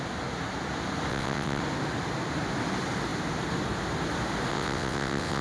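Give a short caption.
Ocean surf: large waves breaking and churning into foam against rocks, a continuous rush of water that swells and eases as each wave comes in.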